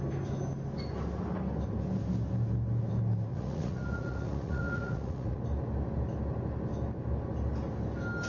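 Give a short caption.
Cummins ISL9 diesel and Allison B400R automatic transmission of a Nova LFS city bus, heard from inside the cabin: running at low revs.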